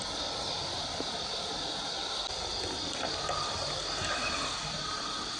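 Insects chirping steadily in the surrounding vegetation, a high, evenly pulsing trill over a constant hiss, with a couple of faint clicks about three seconds in.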